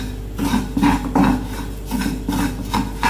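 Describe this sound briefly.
A wooden spatula scrapes and stirs dry semolina (rava) in a pan, making repeated short scratching strokes as the grains are roasted in ghee.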